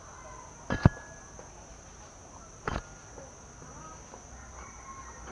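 Two sharp clicks, about a second and about two and a half seconds in, the first the louder, over a faint background with a steady high-pitched insect-like whine.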